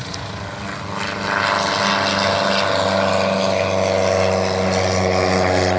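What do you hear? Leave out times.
Paramotor engine running steadily at low throttle.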